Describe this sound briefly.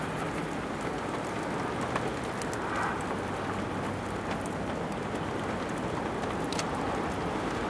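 Steady rain falling, with individual drops ticking now and then.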